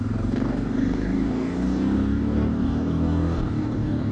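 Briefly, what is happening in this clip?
Suzuki DR650's single-cylinder four-stroke engine running as the motorcycle is ridden, its pitch rising and falling back several times with the throttle.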